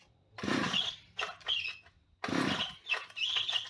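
Stihl 010 AV two-stroke chainsaw being pull-started: two pulls on the recoil starter, each just under a second long, the engine turning over without catching, which the owner puts down to having flooded it.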